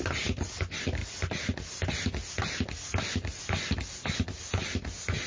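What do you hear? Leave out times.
Vinyl inflatable rooster pool toy being pumped up with a manual air pump.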